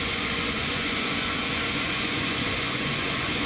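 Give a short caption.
General Electric J79 turbojet running on a test stand.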